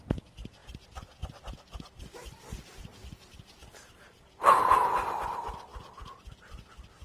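Quick, irregular soft thumps of a person shaking his body loosely while standing on a wooden floor, with one long, loud breath out a little past halfway that fades away.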